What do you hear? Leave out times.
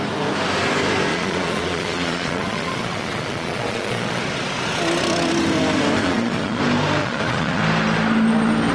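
Street traffic.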